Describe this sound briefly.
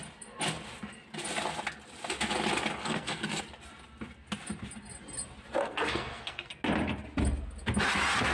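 Kitchen handling noises: irregular clinks, rattles and rustling as containers and packets of dry fruits are taken out and handled.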